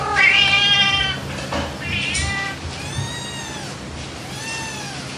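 Domestic cat meowing repeatedly: a long meow about half a second in, then several shorter calls that rise and fall in pitch.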